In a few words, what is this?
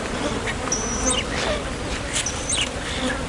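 insects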